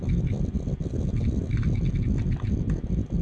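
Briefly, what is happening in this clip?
Uneven low rumbling noise on a computer microphone, with faint scattered clicks.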